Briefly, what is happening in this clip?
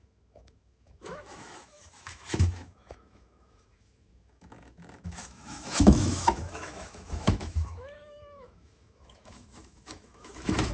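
A cat scratching and pawing at cardboard inside a box, in three bouts of scraping and rustling with a few sharp knocks.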